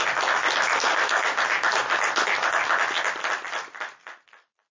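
Audience applause, a dense patter of many hands clapping, fading away about four seconds in.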